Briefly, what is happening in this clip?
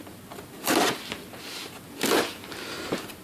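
Packing tape on a cardboard box being cut and torn open with a knife.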